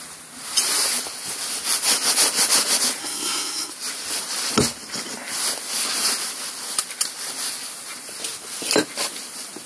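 Hands working with tractor transmission parts: rustling and rubbing, then two sharp knocks, about four and a half and eight and a half seconds in.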